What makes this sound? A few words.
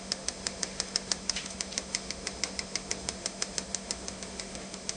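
glitter tube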